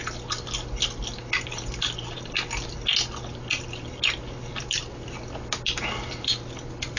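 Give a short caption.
Close-miked mouth chewing.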